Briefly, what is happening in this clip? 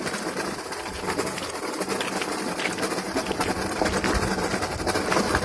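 Cardboard toy truck on small wooden wheels being pulled on a string over gravel, its wheels and box crunching and rattling on the stones in a continuous clatter of small clicks.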